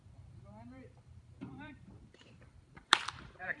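Baseball bat hitting a pitched ball: one sharp crack about three seconds in, with a brief ring, followed by spectators shouting. Faint voices call out before the hit.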